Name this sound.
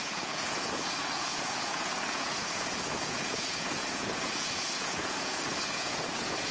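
RC helicopter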